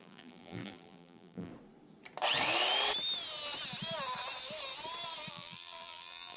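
A few faint taps. About two seconds in, a small electric motor starts up with a whine that rises in pitch, then runs on steadily with a wavering hum.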